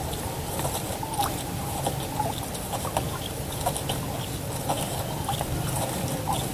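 Near quiet: faint, scattered small ticks and clicks a few times a second over a low steady hum.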